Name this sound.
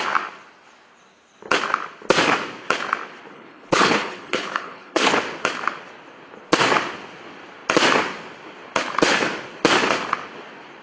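firework cake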